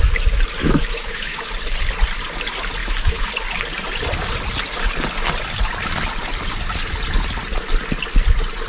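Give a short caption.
A stream trickling and running over rocks.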